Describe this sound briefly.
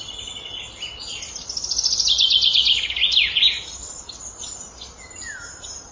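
Birds calling and chirping.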